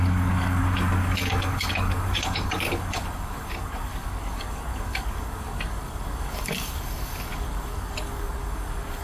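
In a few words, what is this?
hitch hardware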